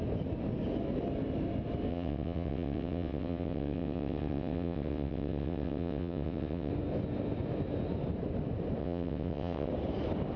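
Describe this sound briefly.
Can-Am Renegade ATV's V-twin engine running steadily as it rides along, its pitch drifting gently up and down with small changes in throttle and speed, over a dense low rumble.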